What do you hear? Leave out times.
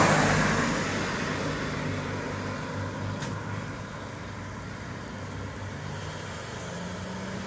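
Road traffic.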